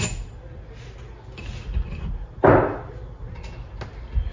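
Workbench knocks from tools and parts being handled and set down: a light knock at the start, a sharp loud one with a short decay about two and a half seconds in, and a softer one near the end, with a few small clicks between.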